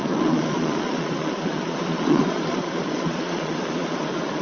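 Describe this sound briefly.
Steady rush of a river running in whitewater rapids, its flow swollen by water released from the dam upstream.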